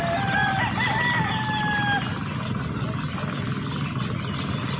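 Steady outdoor rumble and hiss, with a distant animal's call that wavers in pitch through the first two seconds.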